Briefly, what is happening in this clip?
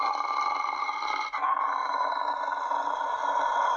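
A person roaring through an empty cardboard paper towel tube to imitate an allosaurus, unedited: a string of long calls with short breaks between them.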